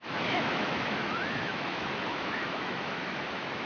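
Steady rush of moving water, cutting in abruptly about a quarter second in, with a few faint high gliding chirps over it.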